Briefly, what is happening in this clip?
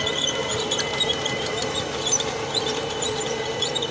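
Cat 623K elevating paddle scraper loading: the diesel engine works steadily under load with a steady whine over it, and a continuous crackling rattle of dirt and rocks as the elevator paddles lift the cut into the bowl.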